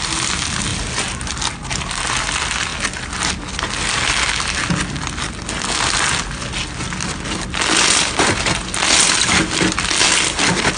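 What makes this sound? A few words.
slime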